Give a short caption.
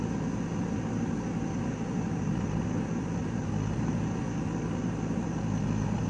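JCB backhoe loader's diesel engine running steadily under load while the backhoe arm digs and piles mud.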